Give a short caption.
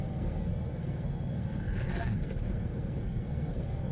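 Steady low engine and road rumble of a moving car.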